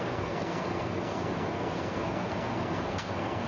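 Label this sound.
machine noise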